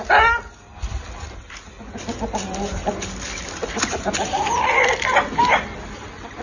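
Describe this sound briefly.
Chickens clucking.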